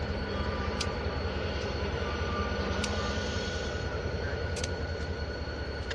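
Diesel freight locomotive running with a steady low rumble as it creeps along the track, with a faint higher steady whine and a few sharp clicks scattered through it.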